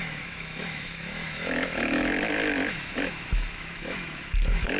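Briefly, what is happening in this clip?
Off-road motorcycle engine revving hard at speed, its pitch climbing through each gear and dropping at every shift, several times over. Wind buffets the helmet microphone, with low thumps underneath.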